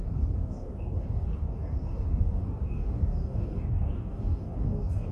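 Outdoor ambience: a steady low rumble with faint, short bird chirps scattered throughout.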